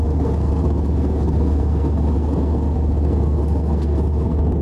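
Airliner cabin noise in flight: a steady, loud drone of engines and airflow, strongest in the deep bass.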